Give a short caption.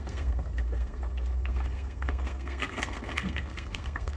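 Two dogs playing on artificial turf: quick scuffling and pattering of paws, with scattered sharp clicks, over a steady low rumble.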